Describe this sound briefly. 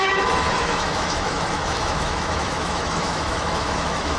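Old washing machine running a duvet wash, a steady churning with a low motor hum.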